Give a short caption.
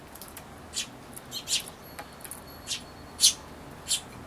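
Eurasian tree sparrows at a feeding table giving a scattered series of short, high chirps, with a fledgling's weak, hoarse begging call among them.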